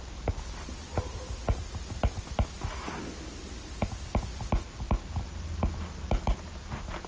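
A stylus tip tapping and clicking on a tablet's glass screen while handwriting. There are about a dozen faint, irregular clicks, with the loudest two close together about six seconds in.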